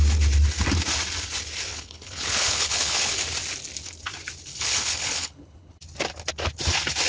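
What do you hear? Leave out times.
Thin plastic bags and cling film crinkling and rustling in the hands as salmon steaks are handled and bagged.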